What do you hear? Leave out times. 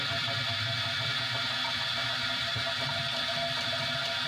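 3D printer running: a steady mechanical hum made of several steady tones from its fans and motors, holding level without a break.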